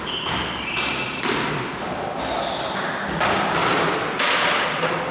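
Squash ball thudding against the court walls and floor, with one sharp hit about four and a half seconds in.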